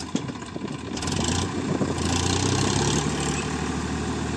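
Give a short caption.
Diesel engine of a Massey Ferguson tractor carrying a Satnam 650 mini combine harvester, running at low speed with a regular clatter.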